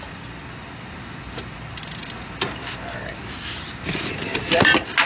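A phone and hand tools falling and clattering: a few faint clicks, then about four seconds in a quick run of sharp metallic knocks and clinks, the loudest near the end.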